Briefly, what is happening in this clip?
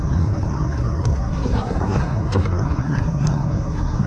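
Kayak on open water: a steady low rumble of water and air against the boat, with a few light scattered knocks on the hull.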